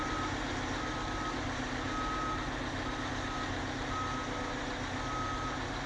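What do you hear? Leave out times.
1985 Peterbilt dump truck's Detroit Diesel 8V92 two-stroke V8 running steadily.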